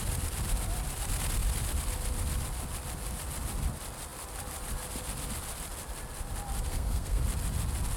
Old Sarum, Salisbury, UK - 058 Plastic caught on a rose; distant screams